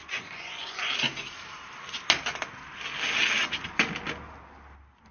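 An aluminium rail being handled and shifted among timber: a few sharp knocks, one about two and a half seconds in and another about a second and a half later, with scraping and rustling between.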